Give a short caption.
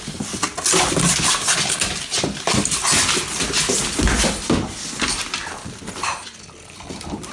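French bulldog biting and tearing a cardboard shipping box.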